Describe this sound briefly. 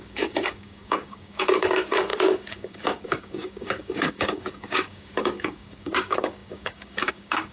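Hand screwdriver turning the screws of a hoverboard's casing: irregular small clicks and rattles, now and then in quick runs.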